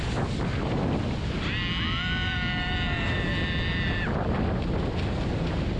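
Wind buffeting the camera microphone and water rushing past an inflatable banana boat towed at speed. About a second in, a long high-pitched held cry from the riders rises over the noise for a couple of seconds.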